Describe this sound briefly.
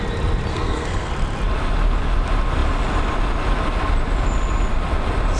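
Steady low wind rumble and road noise from riding along, with short bird chirps now and then and a few sharp clicks.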